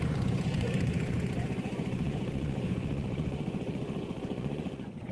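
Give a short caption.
Motor boat engine running steadily under way, its pitch shifting abruptly a few times.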